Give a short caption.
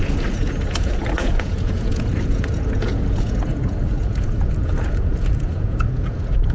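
Bicycle riding: a steady low rumble from the tyres and air.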